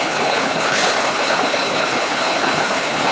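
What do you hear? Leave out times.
Hot air rework gun blowing a steady hiss of hot air onto a surface-mount chip to melt its solder.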